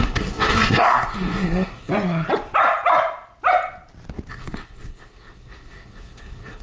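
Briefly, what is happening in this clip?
Shetland sheepdogs barking in rough play.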